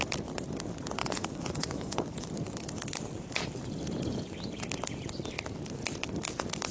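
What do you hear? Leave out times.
Log fire crackling in a fireplace: irregular sharp pops and snaps over a low, steady rush of burning.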